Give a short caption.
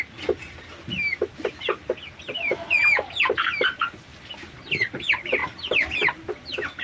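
A flock of broiler chickens calling continuously: many rapid, high-pitched peeps over lower, drawn-out clucking calls.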